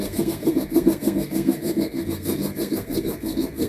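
A crayon rubbing over a paper cutout in quick, rhythmic back-and-forth coloring strokes, a steady scratchy scribbling.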